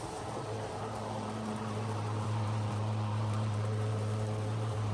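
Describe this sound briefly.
STIHL battery-powered push mower running through thick, overgrown grass: a steady electric hum from the spinning blade over the hiss of cut grass. It grows louder as the mower passes close by.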